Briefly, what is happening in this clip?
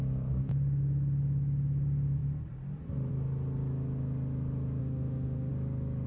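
Dodge Challenger R/T's 5.7-litre Hemi V8 heard from inside the cabin, under acceleration. Its pitch rises and drops several times as it changes gear.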